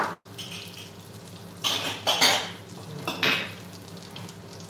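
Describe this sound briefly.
Breaded pork schnitzels frying in oil in a skillet, a steady sizzle, with several sharp clinks and clatters of kitchenware over it.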